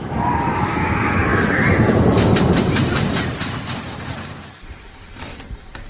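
LEGO roller coaster (set 10261) running: a plastic sledge rolling along the track with a rattling rumble that swells about half a second in, with a fast clatter in the middle. It fades, then cuts off suddenly near the end.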